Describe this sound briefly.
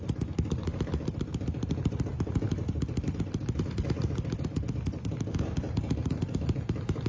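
Fireworks going off in rapid, continuous succession: a dense string of bangs and crackles from rockets and bursting aerial shells.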